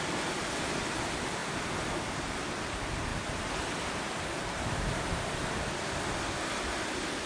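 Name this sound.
ocean surf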